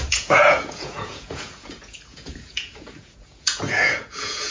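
Scattered clicks and short rustles of hands handling cardboard takeaway boxes and a small bottle of hot sauce being added to the wings.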